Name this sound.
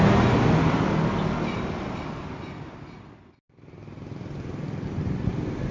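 road traffic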